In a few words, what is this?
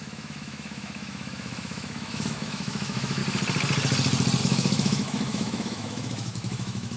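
vehicle engine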